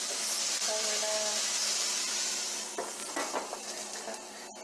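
Broccoli sizzling in a hot nonstick frying pan, a steady hiss that slowly fades. A few sharp knocks on the pan come about three seconds in.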